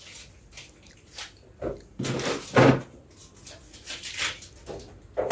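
Groceries being handled and put away in an open refrigerator: rustling of packaging and clunks of containers set down on the shelves, the loudest knock about two and a half seconds in and another near the end.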